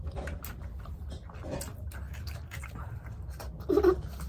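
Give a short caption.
People biting into and chewing momo dumplings, with scattered wet smacks and clicks over a steady low hum. A brief vocal sound.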